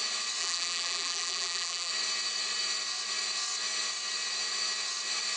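A belt grinder runs steadily while a small steel piece is pressed against the belt. It makes an even grinding hiss over a constant motor hum.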